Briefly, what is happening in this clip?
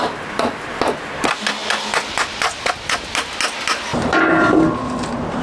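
Hammer blows knocking wooden chocks out from under a yacht's keel.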